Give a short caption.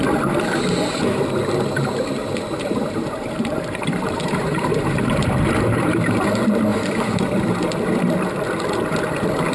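Muffled underwater noise heard through a GoPro's waterproof housing.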